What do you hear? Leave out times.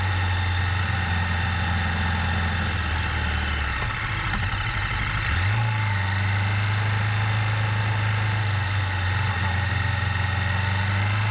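KTM 1190 Adventure's V-twin engine running under way, with a steady rush of wind and road noise.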